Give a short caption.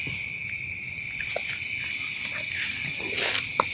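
Steady, high-pitched chorus of night insects such as crickets, running unbroken, with scattered faint clicks over it.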